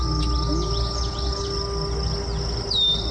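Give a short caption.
Steady chirring of crickets or other insects, with the faint, slightly wavering hum of the Pro Boat Jet Jam RC jet boat's electric motor out on the water.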